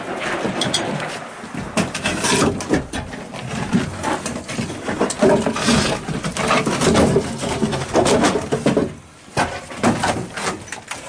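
Footsteps and rattling gear of people moving along a bare concrete corridor: irregular sharp knocks and scuffs, with a brief lull just before nine and a half seconds in.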